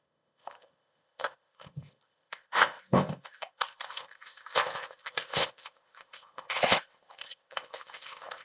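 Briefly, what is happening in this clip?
A trading-card pack being torn open and its cards handled: rapid crinkling and tearing of the wrapper with quick clicks and rustles, in two long runs with a short pause between.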